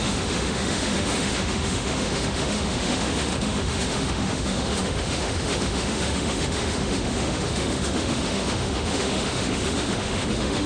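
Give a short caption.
Steam locomotive running at speed, heard from a carriage window just behind it: a steady rush of rapid exhaust chuffs mixed with wheel-on-rail rumble and wind on the microphone.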